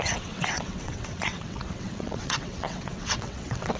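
A cat biting and licking at a catnip ball on a stick: small irregular crunchy clicks, a few a second, over a low steady hum.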